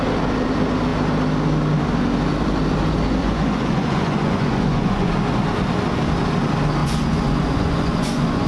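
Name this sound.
armored truck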